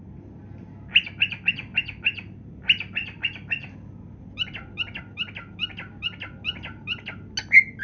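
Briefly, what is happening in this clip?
Cockatiel singing.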